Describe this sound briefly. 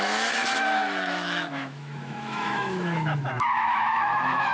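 Drift cars, a Nissan 350Z and a Nissan S-chassis, running hard in tandem, engines revving up and down over and over as the throttle is worked through the slides.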